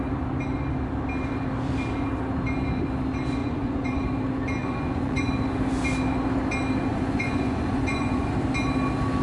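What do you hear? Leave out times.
Metra commuter train at the station: a steady rumble of the locomotive and rolling cars under a low hum.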